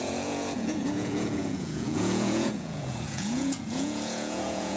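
A modified tough-truck engine revving hard and dropping back over and over as the truck drives over dirt obstacles. The pitch rises and falls about six times, and it is loudest about halfway through.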